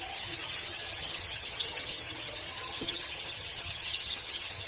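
Hot oil sizzling steadily around buñuelos de viento (choux-pastry fritters) deep-frying in a small pan: a fine crackling hiss.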